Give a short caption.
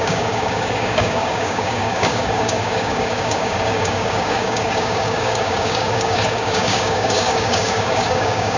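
Chicken pieces sizzling in butter in a frying pan, with scattered small pops and crackles over a steady mechanical hum.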